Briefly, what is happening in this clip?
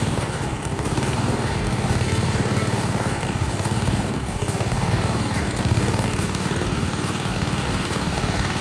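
Silver Eagle petrol walk-behind rotary lawn mower running steadily while cutting grass, its engine loudness surging a little as it takes the load.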